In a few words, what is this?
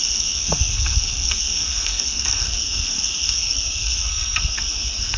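insects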